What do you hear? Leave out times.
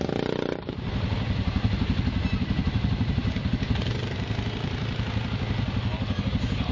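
ATV (quad bike) engine running close by, with a rapid, even firing beat.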